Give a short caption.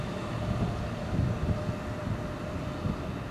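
A JR West local electric commuter train pulling out and accelerating.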